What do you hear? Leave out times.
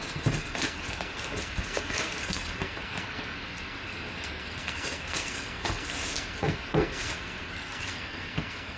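A sealed trading-card hobby box being handled: a blade slitting its shrink wrap, the cardboard lid worked open and foil packs set down on the table. There are scattered clicks, rustles and a few sharp knocks.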